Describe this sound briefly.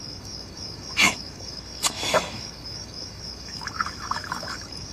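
Crickets chirping steadily in a night garden.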